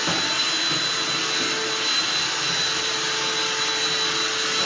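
Steady whooshing hum of a running electric appliance, with a thin high whine that stays level throughout.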